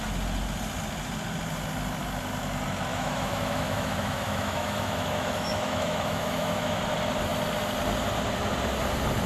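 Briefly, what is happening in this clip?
Heavy diesel engines of a Sumitomo asphalt paver and a tandem roller running steadily while paving.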